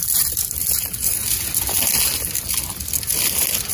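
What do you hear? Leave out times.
A steel foothold trap being handled and set open.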